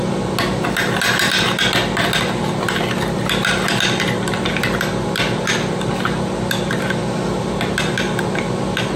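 Metal spoon stirring a thick mayonnaise sauce in a small glass bowl: quick, irregular clinks and scrapes of the spoon against the glass, busiest in the first half and thinning out later.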